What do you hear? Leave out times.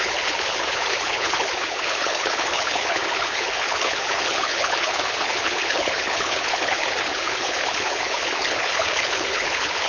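A small rocky brook running and splashing over stones: a steady, even rush of water with no change in level.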